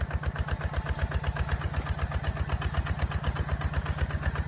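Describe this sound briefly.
Walk-behind two-wheel tractor engine running steadily, with a rapid, even chugging beat that holds constant throughout.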